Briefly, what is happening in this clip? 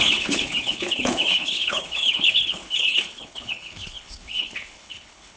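A brood of Master Gray chicks peeping.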